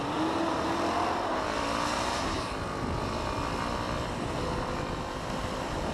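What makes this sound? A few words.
motorcycle engine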